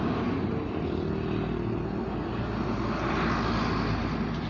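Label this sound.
motor vehicle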